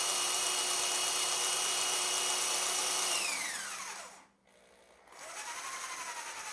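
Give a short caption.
Electric drill whining as it spins a Model T Ford engine over with the head off, working the valves, springs and lifters up and down.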